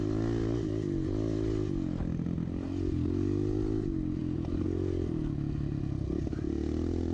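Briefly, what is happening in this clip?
Kawasaki KLX dirt bike's small four-stroke single-cylinder engine, heard from on board, revving up and falling back over and over as it is ridden.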